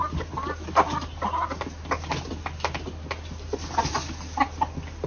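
A flock of Egyptian Fayoumi chickens clucking softly while feeding, with scattered short taps and ticks throughout.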